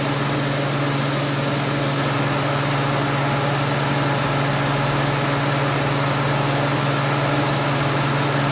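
Small floor air-circulator fan running: a steady motor hum under an even rush of air.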